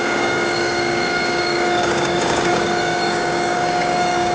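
Hydraulic forging press running with a steady, even hum while a hot steel billet sits between its dies.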